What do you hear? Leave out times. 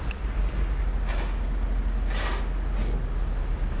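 Car driving, heard from inside: a steady low rumble of engine and road noise.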